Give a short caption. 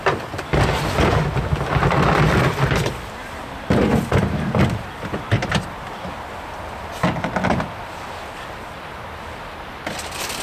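Hard plastic storage boxes being lifted, shifted and opened on a pickup's tailgate.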